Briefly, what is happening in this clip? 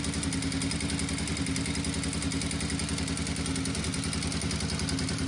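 Ducati air-cooled L-twin motorcycle engine idling steadily with a rattling clatter, like a bag of spanners, the kind of rattle typical of a Ducati dry clutch.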